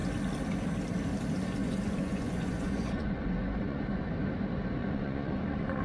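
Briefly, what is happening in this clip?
Water running from an airplane lavatory tap into a pooled sink over a steady aircraft cabin drone.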